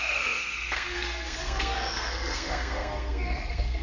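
Voices of spectators and players shouting and talking in a gymnasium, a long falling shout trailing off just after the start, with a couple of sharp thuds and a steady low hum beneath.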